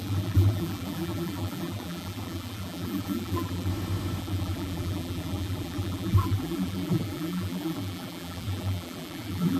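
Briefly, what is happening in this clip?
Flsun V400 delta 3D printer printing: its stepper motors whir in tones that keep gliding up and down as the print head moves, over a steady hum.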